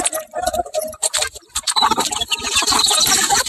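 Irregular clicks and crackles of movement through dry undergrowth, thickening into denser rustling about two seconds in.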